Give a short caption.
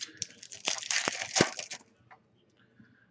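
A foil trading-card pack wrapper being torn open and crinkled: a sharp click.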